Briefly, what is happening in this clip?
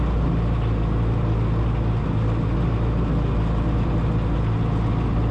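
Belarus 825 tractor's non-turbo diesel engine running steadily as the tractor drives, heard from inside the cab.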